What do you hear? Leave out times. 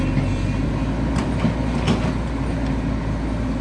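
JCB backhoe loader's diesel engine running steadily as the machine drives and moves dirt with its front loader bucket, its revs rising briefly a couple of times.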